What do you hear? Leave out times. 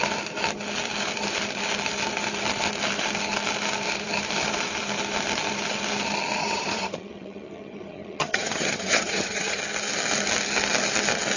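Flux-core MIG welding arc from a Hobart Handler 120 welder, sounding in three runs.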